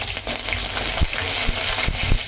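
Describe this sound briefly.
Hot oil sizzling loudly in a kadai as curry leaves, dried red chillies and cumin seeds fry for a tempering, with occasional clicks of a spatula against the pan.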